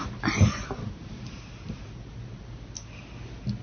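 Small plastic Lego pieces being handled and pressed together on a wooden table: a soft knock at the start, a short breathy sound, then a few faint, sharp clicks.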